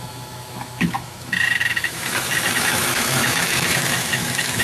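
HO-scale model locomotive running on sectional track: a small electric motor whirring, with light rhythmic ticking from the wheels over the rail joints. It grows louder about one and a half seconds in.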